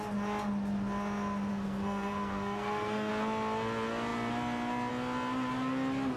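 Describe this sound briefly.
Toyota Corolla T-Sport's engine heard from inside the cabin while it is driven hard. The engine pitch climbs steadily and drops at each gear change or lift for a corner, several times over, with steadier stretches between.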